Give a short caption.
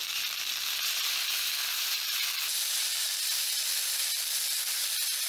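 Leafy greens frying in a hot metal wok, a steady sizzle, while a bamboo stick stirs them.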